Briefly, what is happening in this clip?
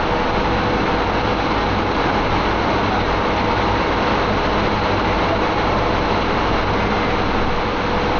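Large flood-control pumps running steadily, discharging water that gushes and churns out of the outlet pipes into the river: a loud, even rushing with a low mechanical hum underneath.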